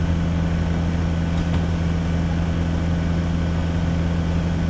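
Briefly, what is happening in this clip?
Nissan NT400 truck's engine running steadily at a constant speed, powering the hydraulics of its Socage boom lift as the boom lowers.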